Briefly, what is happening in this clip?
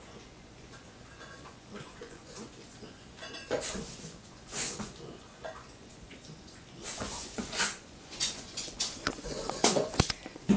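A dog eating from a metal food bowl.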